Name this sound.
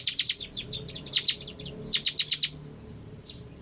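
prinia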